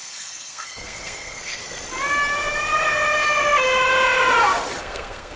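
An elephant trumpeting: one long, brassy call held on a steady pitch for about two and a half seconds, stepping down in pitch partway through. River water flows underneath it.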